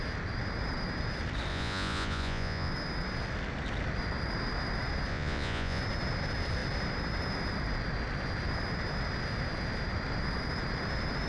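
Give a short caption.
Wind rushing over the microphone of a keychain camera carried on a Cularis RC glider in flight, a steady heavy rumble.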